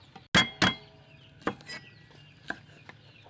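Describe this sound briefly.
Steel cleaver chopping dried shrimp on a thick wooden chopping board.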